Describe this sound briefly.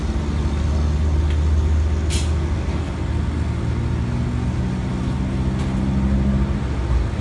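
Steady low machinery hum, with a few light clicks and knocks over it.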